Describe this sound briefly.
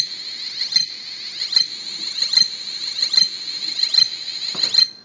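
Piezo buzzer of a homemade ATtiny85 refrigerator door alarm sounding a high-pitched continuous beep.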